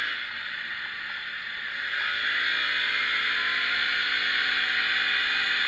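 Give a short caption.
ATV engine running under way.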